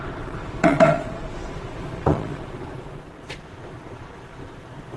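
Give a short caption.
A few sharp plastic clicks and taps from a homemade LED-bulb vacuum cleaner being handled.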